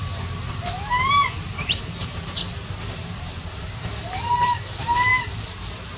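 Short arched animal calls with overtones: a rising call about a second in, a higher sliding, double-peaked squeal about two seconds in, and a pair of calls near the end.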